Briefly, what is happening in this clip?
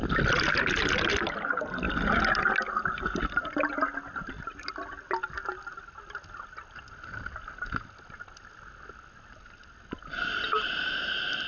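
Scuba diver breathing through a regulator: five loud rushing bursts of exhaled bubbles, with shorter hissing inhales between them, over a faint steady whine.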